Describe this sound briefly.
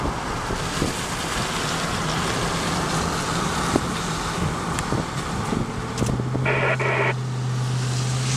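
Car engine and road noise heard from inside a moving vehicle.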